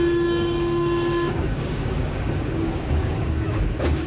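Métro train's door-closing warning buzzer, a steady pitched buzz that stops about one and a half seconds in, over the low rumble of the train. A sharp knock comes near the end.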